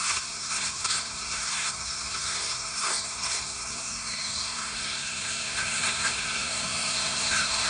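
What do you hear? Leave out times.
Dremel rotary tool with a sanding band running with a steady high whine.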